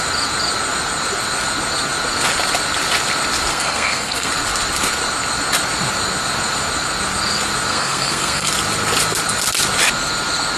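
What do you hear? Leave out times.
Night insect chorus of crickets: several steady high trills, with pulsed chirp sequences coming and going.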